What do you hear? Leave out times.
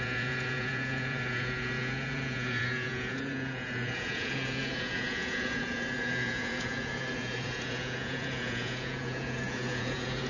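Wire-fed automatic welding arc burning steadily as the machine runs a circumferential weld joining a rod end to a hydraulic cylinder rod, a continuous hiss and buzz over a steady low machine hum.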